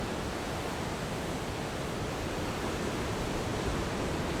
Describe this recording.
Sound of the waves, Very hot weather, Zoom H6+ Rode NT4